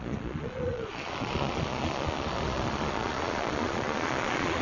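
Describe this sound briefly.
Ocean surf breaking and washing in the shallows.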